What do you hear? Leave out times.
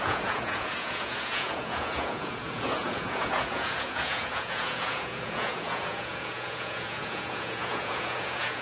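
High-velocity pet dryers blasting air through a wet dog's long coat.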